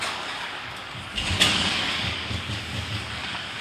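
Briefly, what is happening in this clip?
Ice hockey play heard from the rink stands.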